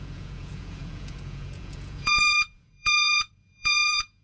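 A 24-volt reverse (backup) horn beeping on a bench test, wired straight to the battery: loud, high-pitched beeps in a steady on-off rhythm, a little more than one a second, starting about two seconds in. The horn is working.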